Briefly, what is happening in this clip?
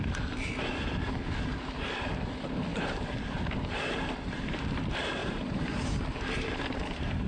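Mountain bike ridden over a rough forest singletrack.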